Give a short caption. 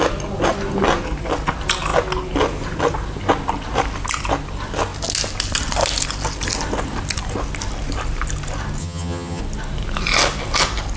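Close-up chewing of boiled pork intestines eaten with fresh lettuce: irregular wet mouth clicks and crunchy bites.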